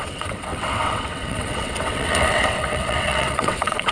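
Wind rushing over the microphone of a camera mounted on a landing hang glider, with dry grass brushing past. Near the end come several sharp knocks as the glider's control bar comes down into the grass.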